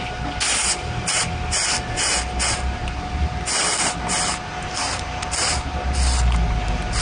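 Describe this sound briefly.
Hot soldering iron tip wiped across a wet cellulose tip-cleaning sponge, sizzling in about a dozen short hissing bursts as the water on the tip turns to steam.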